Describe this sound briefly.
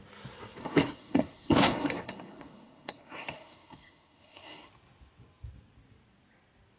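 Metal tools clinking and knocking against a bare finned chainsaw cylinder and crankcase as it is handled during disassembly: a few separate sharp clinks.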